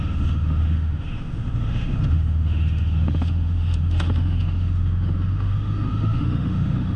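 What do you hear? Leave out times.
Can-Am Maverick X mr side-by-side's engine running on the trail, its note rising and falling a few times with the throttle, with a few sharp knocks and clatters from the rough ground.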